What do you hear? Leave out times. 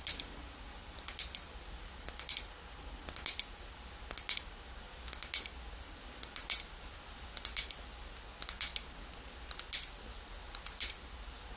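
Close-miked chewing of crisp, crunchy sweets.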